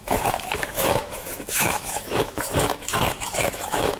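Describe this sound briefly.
Close-up crunching of a block of freezer frost being bitten and chewed.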